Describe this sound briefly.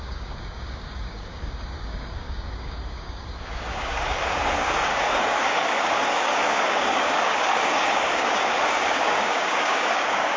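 River water flowing steadily, with a low wind rumble on the microphone.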